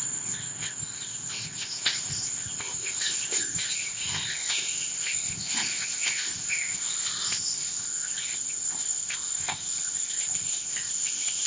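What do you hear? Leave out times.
Insects droning steadily at a high pitch.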